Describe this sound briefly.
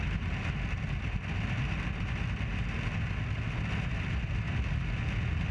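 Dirt-track modified race car running at racing speed, a loud, steady engine-and-wind din picked up by a camera on the car's roof.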